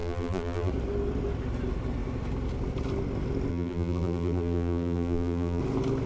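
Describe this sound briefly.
Motorcycle engine running steadily under way on a dirt track.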